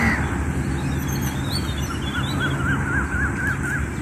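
Birds calling: a few high chirps about a second in, then a run of quick, repeated wavering notes through the second half, faint over a low steady rumble.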